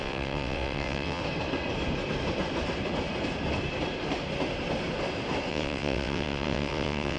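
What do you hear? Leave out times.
Wagons of a long freight train rolling past at speed, a steady rumble of steel wheels on the rails.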